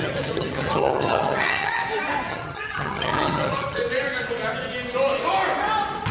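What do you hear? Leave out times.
Basketball bouncing on a hardwood gym floor.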